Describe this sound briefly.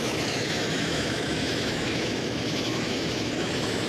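Electric RC late model race cars with 17.5-turn brushless motors lapping a dirt oval: a steady mix of motor whine and running noise, with faint high whines rising and falling as cars pass.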